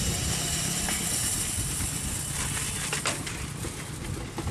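A tractor engine idling with a steady low hum, under a steady high hiss. A couple of sharp clicks come a little over three seconds in.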